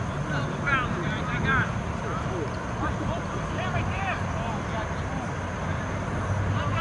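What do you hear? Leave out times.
Distant shouts and calls from soccer players on the field, coming in short bunches, over a steady low rumble.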